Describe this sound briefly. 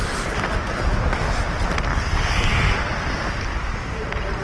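Hockey skate blades scraping and carving across the ice, with wind rushing over the microphone as the skater moves.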